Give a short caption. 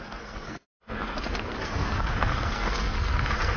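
Wind buffeting an action camera's microphone as a mountain bike runs down a gravel flow trail, with tyres crunching and the bike rattling over loose stones.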